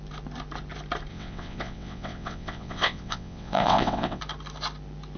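Screwdriver turning a small screw in a multimeter's metal shield, with faint scratching clicks, then a sharp clack about three and a half seconds in as the screwdriver is put down on the bench. Near the end, light clicks of the thin metal shielding plate being handled.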